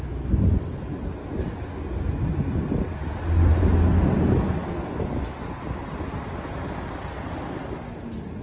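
A single-deck city bus's engine pulling away from the stop and accelerating past close by, loudest about three and a half seconds in, then fading as the bus heads off down the street.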